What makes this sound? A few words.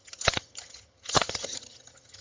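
card pack wrapper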